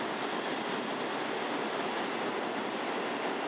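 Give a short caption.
R46 A express subway train running through the station on the express track without stopping: a steady, loud rumble and rattle of steel wheels on the rails, with a few clacks along the way.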